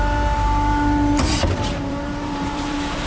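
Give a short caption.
Putzmeister 56Z truck-mounted concrete boom pump running under load.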